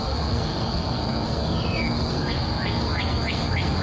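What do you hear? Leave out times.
A faint steady hiss.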